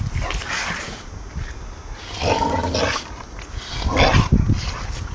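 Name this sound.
dog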